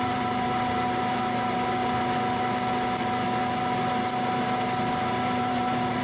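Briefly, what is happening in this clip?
Metal lathe running with a steady whine of several tones while its tool takes a heavy 0.075-inch facing cut on a cold-rolled steel part.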